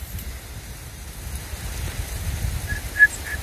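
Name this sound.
wind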